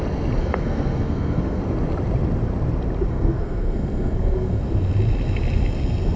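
Muffled, steady rushing and sloshing of water around a camera moved underwater, heaviest in the low end, with one faint click about half a second in.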